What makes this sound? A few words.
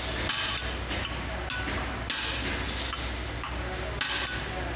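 hammer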